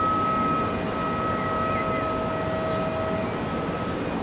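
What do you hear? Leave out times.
Steady rumble and hum of a distant heavy-industry plant.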